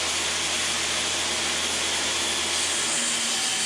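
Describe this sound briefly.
Skilsaw portable table saw running as a wooden board is ripped lengthwise, with a steady loud whine of motor and blade cutting wood.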